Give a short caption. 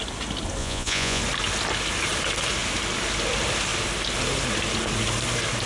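Breaded onion rings deep-frying in hot oil in a large kadai, a dense crackling sizzle.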